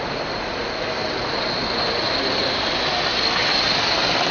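Large-scale model steam locomotive and train of boxcars rolling along the track, a steady rolling hiss with a thin high whine that grows louder as the train draws close.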